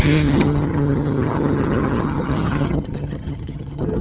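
Enduro dirt bike engine revving hard and unevenly under load on a steep uphill climb, with a rush of noise in the first half second; the engine sound drops away about three seconds in.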